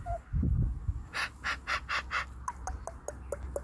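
Pomsky puppy panting in quick, rhythmic huffs, about four to five a second, turning sharper and slightly squeaky about halfway through.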